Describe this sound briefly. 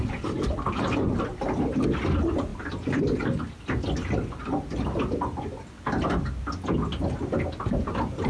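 Small waves lapping and slapping against an aluminium boat hull, an uneven run of small splashes and light hollow knocks.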